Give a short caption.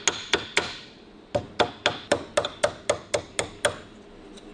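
Steel body hammer striking the edge of a sheet-steel patch held on a steel dolly, curling a radius into the repair piece.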